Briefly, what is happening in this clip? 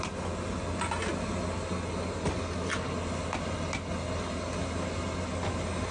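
Steel utensils clinking and tapping: about nine sharp, short metallic clicks at irregular intervals over a steady low hum.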